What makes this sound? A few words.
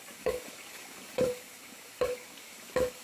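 axe chopping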